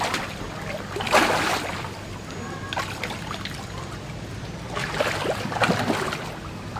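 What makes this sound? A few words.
fish splashing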